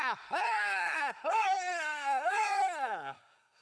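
A man's voice imitating a sound heard in the night: about four long, high-pitched wails or groans, each falling in pitch, dying away shortly before the end.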